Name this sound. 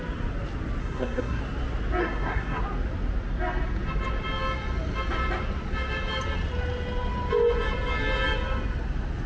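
traffic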